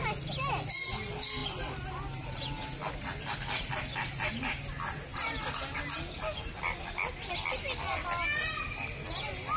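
Flock of flamingos calling, a steady mix of goose-like honks and gabbling chatter, with two loud honks just over half a second in.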